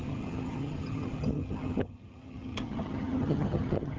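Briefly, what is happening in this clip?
Motorcycle engine idling steadily with a low hum, with wind noise on the microphone.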